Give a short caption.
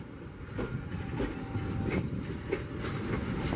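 Passenger coaches of a commuter train rolling past on the track: a steady rumble with scattered sharp clacks of the wheels over the rails.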